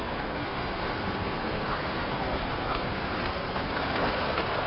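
Water churning and splashing in the propeller wash of a small boat's electric trolling motor, growing louder about four seconds in.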